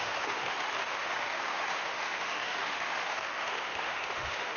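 Theatre audience applauding steadily after a punchline.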